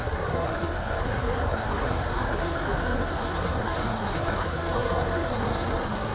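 Italika Z150 motorcycle's single-cylinder engine running steadily while riding, heard from on the bike with rushing road and wind noise. The engine note shifts slightly near the end.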